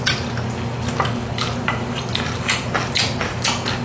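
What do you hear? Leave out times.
Close-up eating sounds of two people eating instant ramen and rice: chewing, slurping of noodles, and scattered light clicks of chopsticks and a spoon on ceramic bowls.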